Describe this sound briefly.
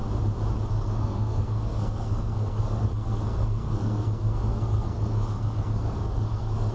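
Inboard engines of a 34-foot Sea Ray cruiser running under way in rough water, a steady low drone mixed with the rush of wind and water, heard from the helm inside the canvas enclosure.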